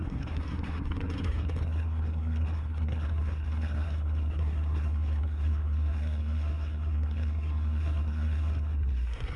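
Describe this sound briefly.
Track car's engine pulling hard and steady down a long straight, its note rising slowly, heard from outside the car over a rush of wind.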